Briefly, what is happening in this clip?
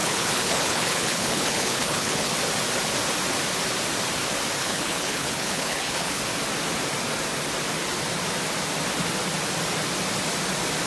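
Steady rushing of a mountain stream tumbling over small waterfalls, an even hiss with no breaks.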